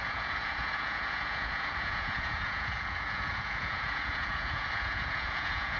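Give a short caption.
The 11-horsepower Honda engine on a commercial hydraulic log splitter running at a steady speed, driving the hydraulic pump while rounds are split.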